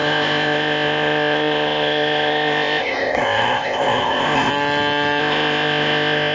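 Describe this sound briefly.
Chainsaw running at high revs, ripping lengthwise through a squared ironwood beam in a mounted milling frame.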